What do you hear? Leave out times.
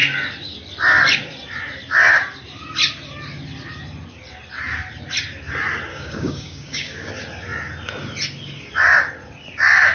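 Crows cawing outdoors.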